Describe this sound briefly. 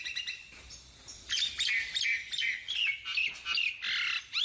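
Javan myna singing: fast runs of repeated chipping notes, with a long middle stretch of dense, varied, scratchy chatter.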